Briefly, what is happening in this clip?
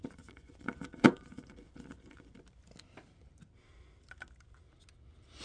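Small clicks and knocks of a guitar pedal's circuit board and metal enclosure being handled and fitted together.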